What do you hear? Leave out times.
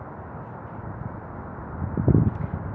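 Steady outdoor background noise, broken by several short gusts of wind buffeting the phone's microphone.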